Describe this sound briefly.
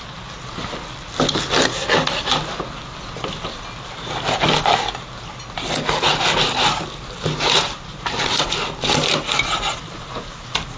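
Kitchen utensils and dishes knocking, scraping and clinking irregularly as raw rabbit meat is prepared.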